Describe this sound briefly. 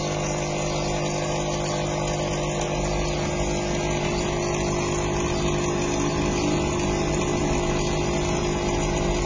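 Aquarium pump humming steadily, with a hiss of moving water.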